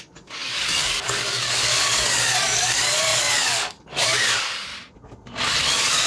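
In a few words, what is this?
electric drill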